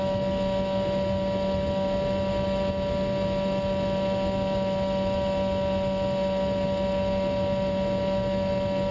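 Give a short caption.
Brushless electric motor and pusher propeller of an HK Bixler foam RC plane running at a steady cruising throttle: an even whine of several held tones over rushing wind noise on the onboard camera.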